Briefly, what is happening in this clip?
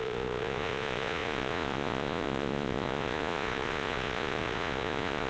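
FPV quadcopter's four Xing 2306 1800kv brushless motors and Hulkie 5055 props in flight, heard through the onboard DVR's microphone as a steady motor hum buried in heavy wind and propeller rush.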